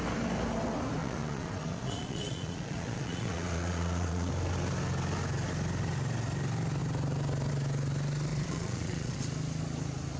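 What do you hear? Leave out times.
Outdoor background dominated by a low motor-vehicle engine rumble.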